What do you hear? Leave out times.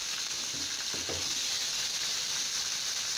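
Chopped onions sizzling as they fry in hot oil with cumin seeds in a kadai.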